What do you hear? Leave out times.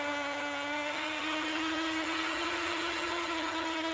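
Porter-Cable 3¼-horsepower router running at high speed with a coving bit, cutting a cove into a solid-surface countertop backsplash.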